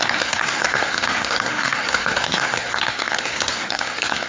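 Audience applauding: many hands clapping together, a dense, steady run of sharp claps.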